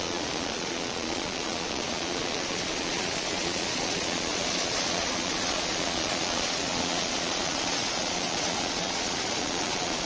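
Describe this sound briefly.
Floodwater pouring over a low dam's overflow and cascading down rocky falls: a steady, unbroken rush of water.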